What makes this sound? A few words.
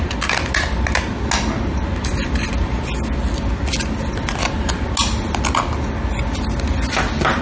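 plastic snapping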